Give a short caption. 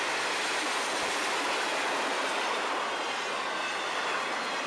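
Freight train cars rolling steadily past at close range: a loud, even rumble of steel wheels on the rails as hopper, double-stack container and autorack cars go by.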